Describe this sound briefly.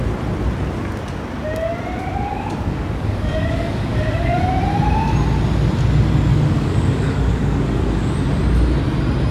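Emergency-vehicle siren.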